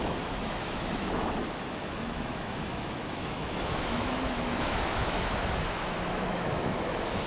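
Ocean surf washing up a sandy beach, with wind buffeting the microphone.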